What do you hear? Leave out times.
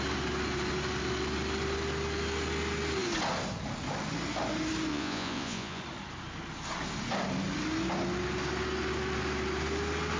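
Front-loader garbage truck's diesel engine idling.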